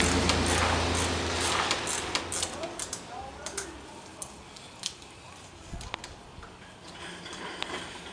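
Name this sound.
ratchet wrench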